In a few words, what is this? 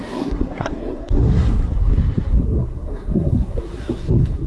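wind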